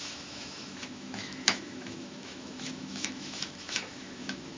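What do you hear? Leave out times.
Light dry-brush strokes of a flat paintbrush rubbing over a polyester frame.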